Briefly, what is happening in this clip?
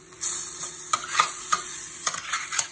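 Pork ribs and chopped vegetables sizzling as they sear in a hot stainless steel pan, no oil added, only the meat's own fat. A metal spoon turns them, scraping and clicking against the pan many times.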